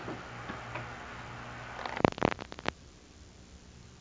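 Steady hiss and hum of a home camcorder tape recording, with a quick run of clicks about two seconds in. The room sound then cuts out, leaving only a quieter, even tape hiss as the recording stops.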